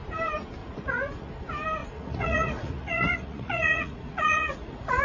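Domestic cat meowing over and over: about nine short calls at an even pace, roughly one every half second.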